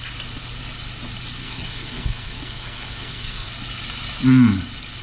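Hot oil in a stovetop pot sizzling steadily from deep-frying. About four and a half seconds in, a short hummed 'mm' with a falling pitch from someone chewing.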